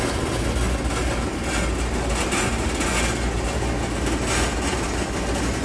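Steady low hum of HVAC machinery, with a constant rush of air noise over it.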